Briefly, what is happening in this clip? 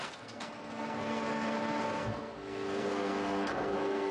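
Hydraulic power pack of a three-stage compression scrap-metal baling press running under load, a steady machine whine whose pitch shifts and glides as the rams move through the compression stages.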